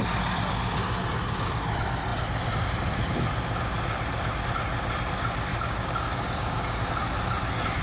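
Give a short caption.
Diesel shunting locomotive's engine running steadily as the locomotive moves slowly along the station tracks.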